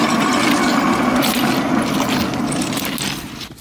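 KZV manual track-measuring trolley rolling along steel rails: a steady rumble from its wheels with a few sharp clicks, dying away near the end as it comes to a stop.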